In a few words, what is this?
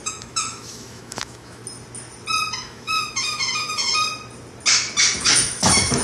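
squeaky toy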